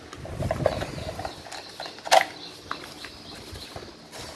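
Parts of a disassembled cordless impact driver being handled: plastic housing and battery pack rustling and clicking, with one sharp clack a little over two seconds in.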